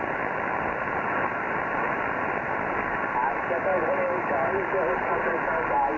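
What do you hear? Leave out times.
Shortwave transceiver on the 11-metre band (27.670 MHz) receiving.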